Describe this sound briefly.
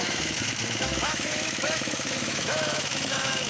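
Small Briggs & Stratton lawn-mower engine running on a homemade off-road crawler go-kart as it crawls over rocks.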